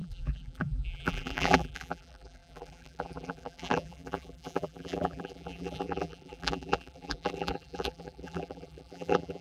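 Plastic bottle and twine being handled: irregular crackles, rubs and light taps as string is wound around the bottle on its stick, with a sharper knock about one and a half seconds in.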